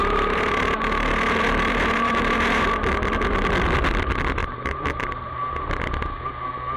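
Rotax DD2 125cc two-stroke single-cylinder kart engine running at high revs under racing load, heard from onboard with a steady high-pitched tone. The sound eases for a few seconds past the middle, then picks up again near the end.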